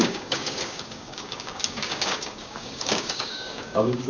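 Paper rustling and crinkling in short, scattered crackles as a ballot envelope is handled and a paper is drawn out of it, with a brief murmur of a voice at the very start.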